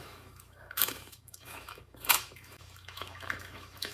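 Crisp freeze-dried apricot slices being bitten and chewed: two sharp crunches a little over a second apart, then fainter chewing crunches.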